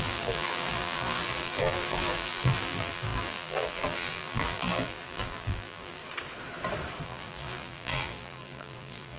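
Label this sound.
spatula stirring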